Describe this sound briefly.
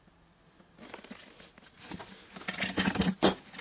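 Sheet metal clamped along a bench edge being bent over by hand: a few light clicks, a short quiet spell.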